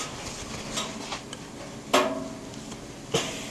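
About six light, sharp clicks and taps as pistons and rings are handled on an open four-cylinder motorcycle engine. The loudest, about two seconds in, is a metallic clink with a short ring after it.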